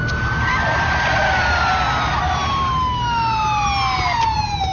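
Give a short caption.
Police car sirens wailing, several overlapping, each sweeping slowly up and down in pitch over a low rumble.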